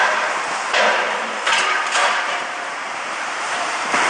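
Four sharp knocks in the first two and a half seconds over a steady hiss, from a wrecked steel frame being cut apart with a long-handled gas cutting torch.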